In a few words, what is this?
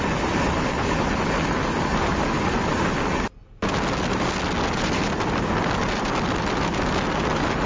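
train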